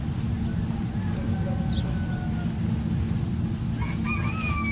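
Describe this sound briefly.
A rooster crowing.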